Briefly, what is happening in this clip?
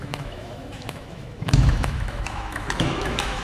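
Table tennis balls clicking off paddles and tables in a large hall, in irregular quick strings, with a couple of heavier thumps and voices murmuring in the background.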